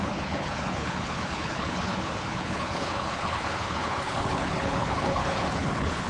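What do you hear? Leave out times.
Steady motor-vehicle noise: an even low rumble with a faint steady hum, without breaks or sudden events.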